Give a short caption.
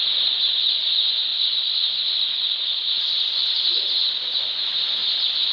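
Thousands of day-old chicks peeping all at once.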